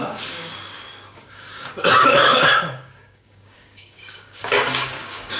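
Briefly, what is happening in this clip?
A man's pained vocal noises and hard breaths in short outbursts.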